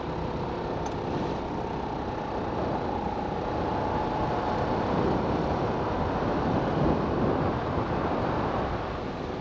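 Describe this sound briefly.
Racing go-kart engine running hard under the driver.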